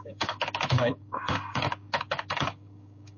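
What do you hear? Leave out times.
Typing on a computer keyboard.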